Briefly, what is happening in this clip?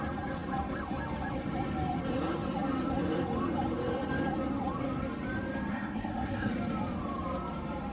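Emergency vehicle sirens sounding, more than one at once.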